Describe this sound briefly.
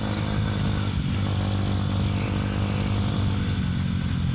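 Motorcycle engine running under way as the bike rides along, its pitch dipping and climbing several times with throttle and gear changes, over a steady rush of noise.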